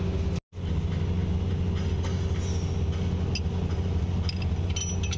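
An engine running steadily nearby, a low even drone, broken by a brief dropout about half a second in. A few light clicks and taps come in the second half.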